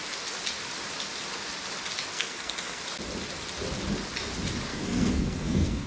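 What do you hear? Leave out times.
Steady rain of a tropical thunderstorm.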